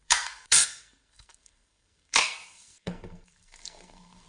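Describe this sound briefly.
Aluminium soft-drink cans cracked open.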